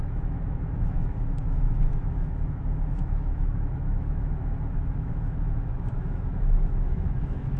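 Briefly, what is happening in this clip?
Steady engine and road rumble heard from inside a moving car, with tyre noise.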